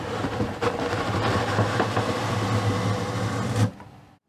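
A heavy-duty guillotine paper cutter's blade shearing down through a thick stack of paper: a loud, continuous crunching grind full of small crackles over a steady low hum, cutting off suddenly a little before four seconds in.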